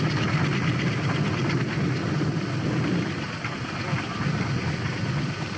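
Motorcycle engine running with a steady low rumble, which eases a little about halfway through.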